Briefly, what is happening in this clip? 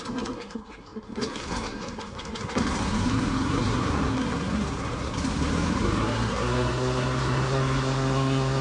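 Toro lawn mower's small single-cylinder engine being pull-started after its carburetor was cleaned with brake cleaner.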